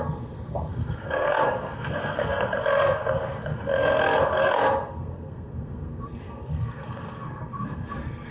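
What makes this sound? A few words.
voice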